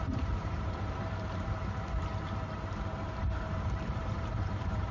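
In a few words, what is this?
wind noise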